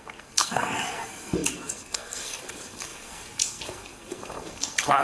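Men eating rice and pork curry by hand and gulping water, with chewing and wet eating noises throughout and a short, louder throaty vocal sound near the end.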